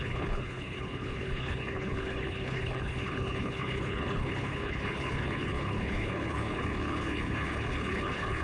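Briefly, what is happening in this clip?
Off-road vehicle's engine running while riding.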